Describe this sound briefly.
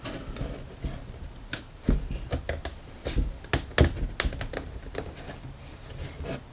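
Plywood panels being pressed and slid into a plywood console frame for a test fit: irregular wooden knocks and taps with scraping and rubbing of wood on wood.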